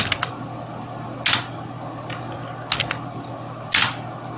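Computer keyboard keys clicking in a few scattered strokes and short clusters, with the loudest stroke near the end. A low steady hum runs underneath.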